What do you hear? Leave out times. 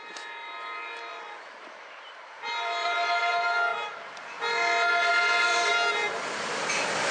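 NJ Transit passenger train sounding its horn as it approaches the station.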